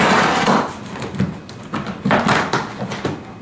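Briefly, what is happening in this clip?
A utility knife slits packing tape along the seam of a large cardboard box.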